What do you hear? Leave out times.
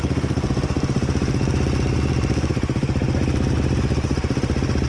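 Dirt bike engine running hard over rough rocky trail, the revs rising and falling as the throttle is worked, with a few sharp knocks and clatters from the bike striking rocks.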